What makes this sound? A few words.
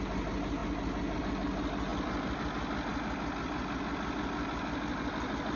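diesel engine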